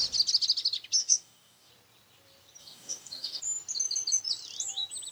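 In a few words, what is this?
bird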